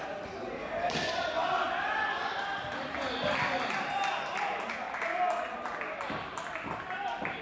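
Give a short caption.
Players calling and shouting to each other in a large echoing hall during an indoor cricket match, with several sharp knocks and thuds of the ball off the bat, the floor and the netting.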